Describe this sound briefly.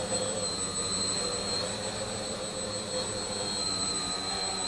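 Electric motors and propellers of a small homemade 3D-printed quadcopter, a thin high whine that wavers in pitch as the throttle changes and grows fainter as it flies away.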